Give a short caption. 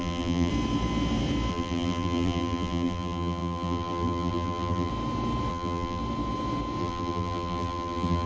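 Airliner turbofan engines heard from inside the passenger cabin in flight: a steady deep roar of engine and air noise with a steady high whine on top.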